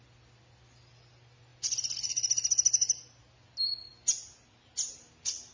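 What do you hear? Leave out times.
Male Van Hasselt's sunbird (kolibri ninja) singing.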